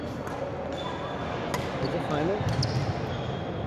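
Badminton play in a large echoing gym: sharp racket-on-shuttlecock clicks, short squeaks of sneakers on the wooden court and dull thuds of footfalls, over background voices from the other courts.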